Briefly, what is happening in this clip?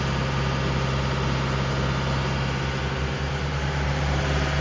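A towboat's engine running steadily under load while towing another boat on a line, heard as a continuous low engine drone.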